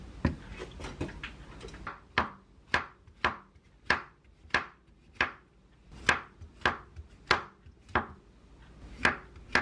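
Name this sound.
knife chopping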